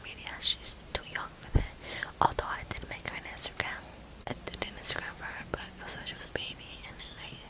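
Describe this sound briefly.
A young woman whispering close to the microphone, soft breathy words broken by short sharp clicks.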